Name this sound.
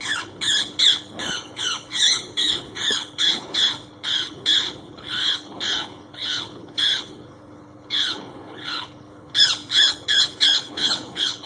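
magpie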